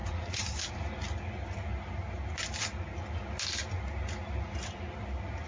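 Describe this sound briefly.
Baby napa cabbage leaves being torn apart by hand and placed in a pot: a handful of crisp snaps and cracks.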